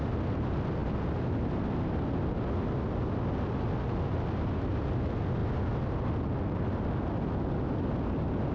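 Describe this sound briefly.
Steady drone of a small single-engine propeller aircraft in flight: engine, propeller and airflow noise that stays even throughout.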